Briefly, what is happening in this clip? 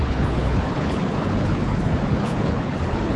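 Steady roar of Gullfoss waterfall and the rushing white-water rapids of the Hvítá river, with wind buffeting the microphone.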